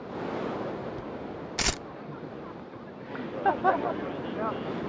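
Steady rush of ocean surf and wind on the microphone, with one short sharp burst about one and a half seconds in and voices starting near the end.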